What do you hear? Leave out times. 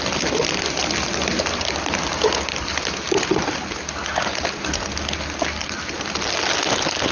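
Dry grass rustling and crackling under paws and footsteps as the dogs and walkers move through it, faint and intermittent.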